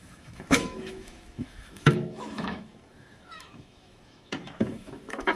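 Chevrolet Lacetti's steel bonnet being released and lifted open: two loud metallic clunks with a short ringing about a half and two seconds in, then lighter clicks and knocks near the end.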